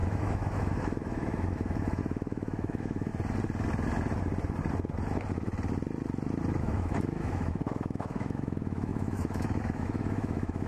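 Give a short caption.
Yamaha XT 660Z Ténéré's single-cylinder engine running while riding, a steady note whose pitch shifts a few times.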